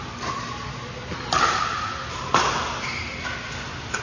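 Two sharp knocks about a second apart, each with a short ringing after it, among a few fainter taps.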